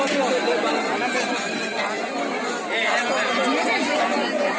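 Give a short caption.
Dense crowd of many people talking at once: a steady bustle of overlapping voices with no single speaker standing out.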